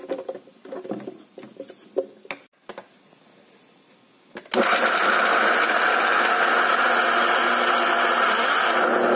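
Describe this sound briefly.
Pieces of roasted raw banana tipped into a plastic mixer-grinder jar with light knocks and clatter.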